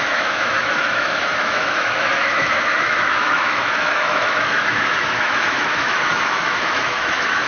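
MTH O-scale Canadian National Alco FA diesel set running steadily on three-rail tubular track, its wheels and motors making a continuous rumble.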